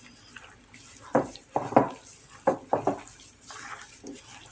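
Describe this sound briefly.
A bare hand kneading and tossing egg-coated squid rings through flour in a glass bowl: a string of short, irregular wet squishes and pats, some coming in quick runs of two or three.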